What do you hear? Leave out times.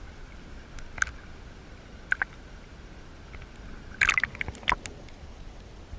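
Shallow seawater sloshing and lapping around an underwater camera held at the surface, heard as a low rumble. Scattered sharp clicks come through.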